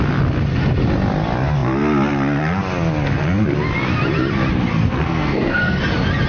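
Riding sound of a Stark Varg electric motocross bike on a dirt track: a steady rush of wind and drivetrain noise, with a pitched motor note that rises and falls about one and a half to three and a half seconds in.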